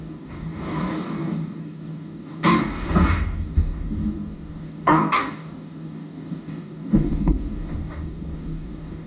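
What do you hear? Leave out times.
A metal baking tray and the oven door being handled: a scrape.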